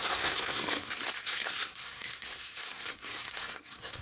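Paper burger wrapper crinkling and rustling as it is unwrapped by hand, loudest in the first second and easing off after.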